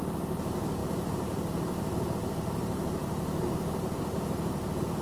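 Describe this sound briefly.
Vehicle engine idling steadily, heard from inside the cab of the stopped vehicle.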